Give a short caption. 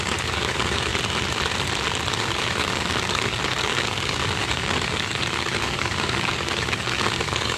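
Heavy rain falling steadily, heard from under an umbrella held just overhead.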